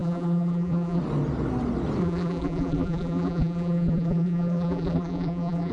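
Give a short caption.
Street traffic: cars and city buses running with a steady low engine hum, mixed with people's voices.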